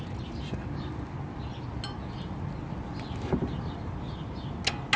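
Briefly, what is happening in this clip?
Needle-nose pliers clinking on a disc brake caliper's pad clip as the clip is pulled outward, away from the rotor it had been rubbing on. There are a few scattered sharp metallic clicks.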